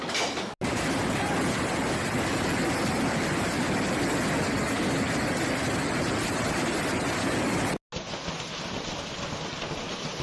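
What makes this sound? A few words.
storm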